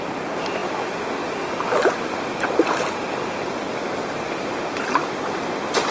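Steady outdoor hiss at the water's edge, with a few brief faint sounds over it, the busiest cluster near the end.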